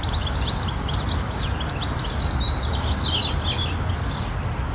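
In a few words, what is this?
songbird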